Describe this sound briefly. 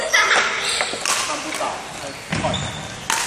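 Repeated sharp badminton racket hits on shuttlecocks and footfalls on the court floor during a drill, echoing in a large sports hall, with indistinct voices.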